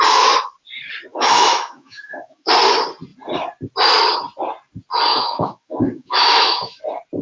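A man breathing hard from the exertion of mountain climbers: seven forceful exhales, about one every second and a quarter, with shorter, quieter breaths between them.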